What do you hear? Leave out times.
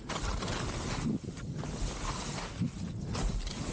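Wind rushing over the camera's microphone while skiing downhill.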